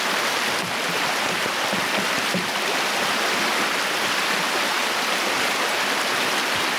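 Creek water running steadily, with a constant rushing sound that cuts off abruptly near the end.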